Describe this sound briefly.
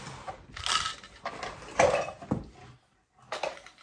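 A capuchin monkey rummaging through a fabric toy storage box: toys rustling and clattering, with sharp knocks, in three spells separated by brief pauses.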